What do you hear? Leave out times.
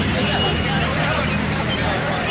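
Indistinct voices of people talking, over a steady low hum.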